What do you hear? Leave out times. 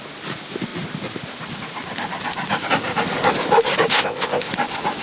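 A sled dog panting close by.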